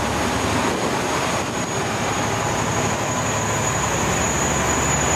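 Steady noise of a pilot boat underway in rough sea: an engine drone under rushing water and wind.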